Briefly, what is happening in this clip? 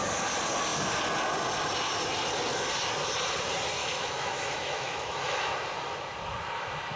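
Airbus A319's twin CFM56 turbofans passing low overhead on landing approach.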